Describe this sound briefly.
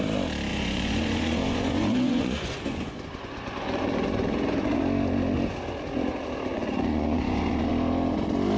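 Husqvarna TE300i two-stroke enduro motorcycle engine being ridden over a rough trail, its pitch rising and falling again and again with the throttle. The engine is running freshly idle-adjusted, which the rider says makes it run a lot happier.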